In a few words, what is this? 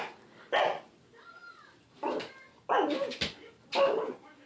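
dog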